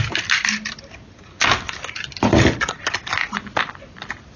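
A clear plastic bag and a small cardboard box handled during unboxing: crinkling rustles and a run of sharp clicks and knocks, the loudest about one and a half seconds in.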